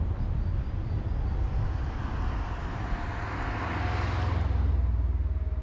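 Wind and road noise of a Tesla Model X electric car driving, heard through a roof-mounted action camera: a steady low rumble from the tyres and wind, with no engine note. A louder rushing hiss swells from about two seconds in, peaks near four seconds, then fades.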